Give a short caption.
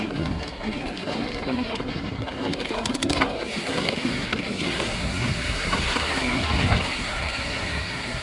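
Mountain bike being ridden along a dirt trail: tyre and trail noise with scattered clicks and rattles, over a heavy low rumble that rises and falls.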